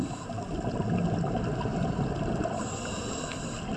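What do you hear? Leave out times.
Underwater sound picked up through a GoPro housing: a steady low gurgling rumble.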